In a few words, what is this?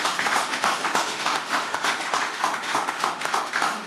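applause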